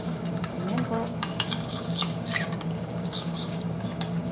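Metal spoon stirring thick sauce in a ceramic bowl, with irregular light clinks and scrapes of the spoon against the bowl.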